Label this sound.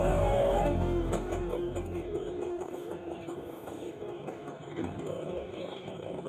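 vehicle engine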